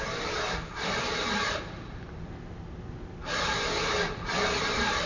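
ClearPath integrated servo motor spinning a ball screw at up to about 3,500 RPM, driving a linear-stage carriage in rapid traverses. Four whirring, rasping runs of under a second each: two back to back, a pause of about a second and a half, then two more.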